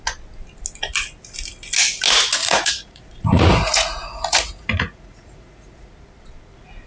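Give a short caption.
Hands handling an opened-up Samsung Galaxy A10 and its parts on a silicone repair mat: scattered light clicks, taps and rustling.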